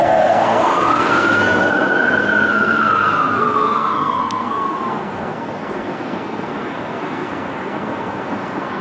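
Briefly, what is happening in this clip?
Pierce fire engine's siren as the engine pulls away.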